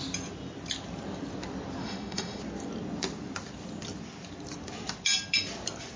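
Spoon and fork clinking and scraping on a ceramic plate while rice is eaten, with scattered light ticks and a sharper double clink about five seconds in.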